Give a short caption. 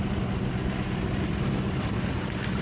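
Boat motor running steadily with an even hum.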